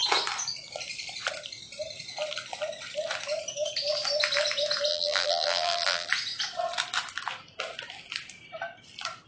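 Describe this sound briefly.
Water heating on small camp stoves, an irregular hiss and bubbling that swells and fades.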